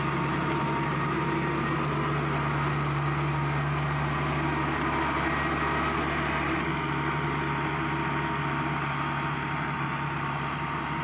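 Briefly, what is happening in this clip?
Valtra 8050 forestry tractor's SISU 620DS six-cylinder 6.6-litre diesel running steadily as the tractor drives past with its forwarding trailer.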